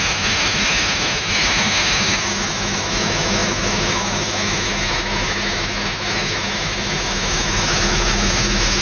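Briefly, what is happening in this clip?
Gravity-feed air spray gun hissing steadily as it sprays paint onto a car body.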